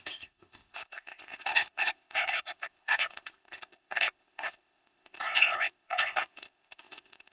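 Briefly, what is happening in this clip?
Quick, irregular metal clicks and clinks of a scroll saw's blade clamps and thumbscrews being handled during a blade change to a spiral blade, sped up.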